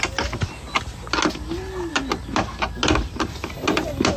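A 10 mm wrench working a tail-light mounting bolt makes sharp, irregular metallic clicks and taps, about two or three a second.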